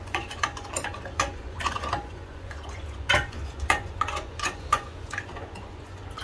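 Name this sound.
ladle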